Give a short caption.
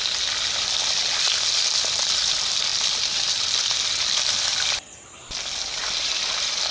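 Whole small fish frying in hot oil in a metal wok, sizzling steadily, with a spatula moving them about in the oil.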